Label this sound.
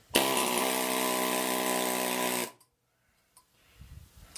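air chisel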